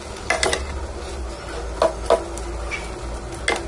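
Wooden spatula stirring cooked rice in a metal pan, knocking against the pan in a few short, irregular ticks.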